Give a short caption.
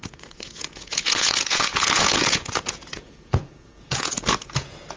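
Foil trading-card pack wrappers being torn open and crinkled by hand, in three bursts of tearing and rustling with a few sharp taps between them.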